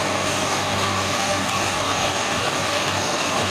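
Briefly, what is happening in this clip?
Tractor-driven wheat thresher running at threshing speed: a loud, steady machine drone with a constant hum, as threshed grain pours from its chute.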